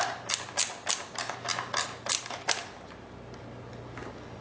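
Ratcheting screwdriver clicking as it drives the long stock bolt into a shotgun buttstock, about three sharp clicks a second, stopping a little over halfway through.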